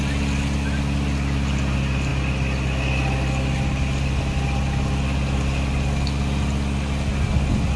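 Kubota MU4501 tractor's four-cylinder diesel engine running steadily under load, driving a rotavator through wet mud, heard as an even low drone.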